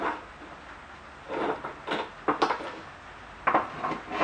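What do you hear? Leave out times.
Steel hinge pieces and steel angle clinking and knocking together as they are handled and set down: several separate metal knocks, some with a short ring.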